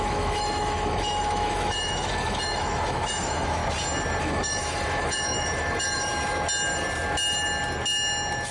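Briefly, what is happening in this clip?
Diesel locomotives hauling a covered hopper car pass close by, engines running and the wheels clicking at a steady rhythm over the rail joints. As the train pulls away the locomotive horn sounds the grade-crossing signal: long, long, short, long.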